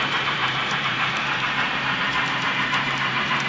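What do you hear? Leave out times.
N-scale model of Union Pacific steam locomotive 844 and its passenger cars running on the layout track: a steady rushing rolling sound with a few faint clicks and a low hum, slowly growing quieter as the train moves away.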